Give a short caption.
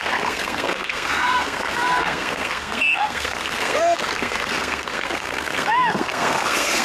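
Outdoor ice hockey play: skate blades scraping on the ice and sticks clacking against the puck, with voices of players and onlookers calling in the background.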